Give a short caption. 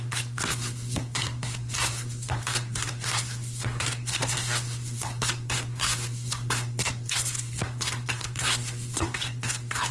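A deck of oracle cards being shuffled by hand.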